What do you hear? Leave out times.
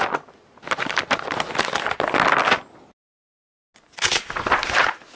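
Book pages being turned one after another, each turn a short papery rustle and flap. There are about seven turns, separated by brief silences.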